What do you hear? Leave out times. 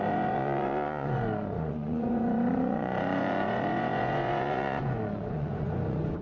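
Drift truck's engine, heard from inside the cab, accelerating hard through the gears.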